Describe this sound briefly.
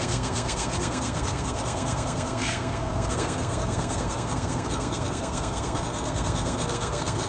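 Soft graphite pencil rubbing on sketchbook paper in quick, short back-and-forth strokes, shading a dark area of the drawing. Faint and continuous.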